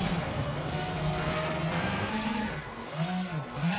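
FPV quadcopter's motors and propellers whining over a rushing hiss, the pitch wavering with the throttle, then swooping up and down twice in quick succession near the end.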